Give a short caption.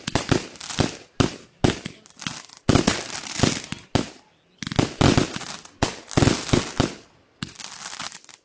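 Aerial fireworks display: volleys of sharp bangs as shells launch and burst, each volley trailing off, with short breaks between volleys.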